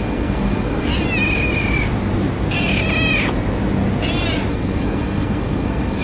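Hungry black-and-white stray cat meowing for food, four rising-and-falling meows with the last near the end, over a steady low hum.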